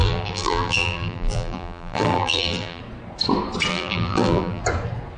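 Tennis ball struck by rackets and bouncing on a hard court during a doubles rally. A sharp hit comes at the very start and another loud one a little over one and a half seconds in, with lighter pops and bounces between them.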